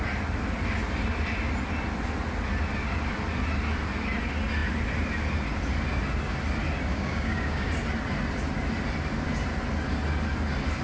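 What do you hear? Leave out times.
Scania DC09 five-cylinder diesel of a Scania K250UB midibus running under way, heard inside the passenger cabin as a steady low drone mixed with road noise.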